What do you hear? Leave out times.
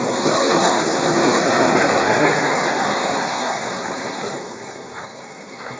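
Ocean surf breaking and washing up the beach.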